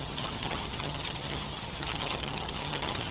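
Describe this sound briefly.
Heavy rain drumming on a car, heard from inside the cabin, with a crackle of drops hitting the glass.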